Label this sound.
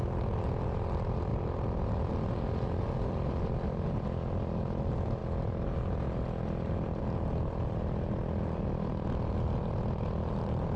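minibike engine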